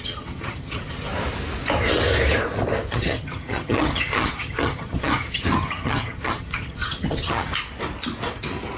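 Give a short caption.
Close-up eating sounds: metal spoons and chopsticks clicking against bowls and a frying pan.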